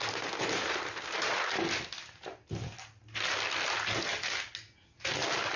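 Stiff brown pattern paper rustling and crackling as it is unfolded and handled on a table, in several bursts with two brief pauses.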